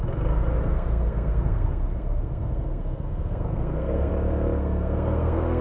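Honda SH150i scooter's single-cylinder engine running on the move, mixed with wind and road noise. About three and a half seconds in, the engine note becomes clearer and steadier.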